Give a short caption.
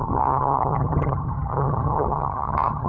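Lake water churning and bubbling, heard muffled through a submerged camera, surging and easing, with many scattered sharp clicks and knocks.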